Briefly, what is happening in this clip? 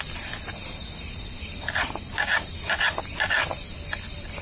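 A knife chopping tomato on a wooden cutting board: irregular taps of the blade on the board, a few of them sharper. Crickets chirp steadily behind it.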